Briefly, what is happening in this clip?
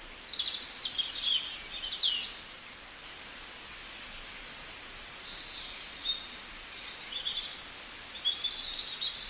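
Small birds chirping and twittering, many short high calls and quick trills overlapping, over a faint steady outdoor hiss.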